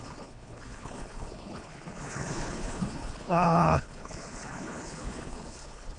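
Small waves washing onto a sandy shore, with wind buffeting the microphone. About three and a half seconds in, a man gives a short, wavering shout as a sea trout takes the fly.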